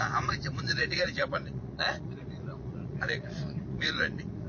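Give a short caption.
Speech in short phrases from inside a moving car's cabin, over the car's steady low road and engine rumble.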